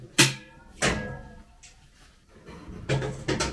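Two sharp clinks with a short ring, a little over half a second apart, then a cluster of softer knocks about two and a half seconds in: hard tableware being handled and set down on a table.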